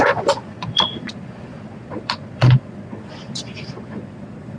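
Scattered clicks and taps of a computer keyboard and mouse, a few separate strokes rather than steady typing.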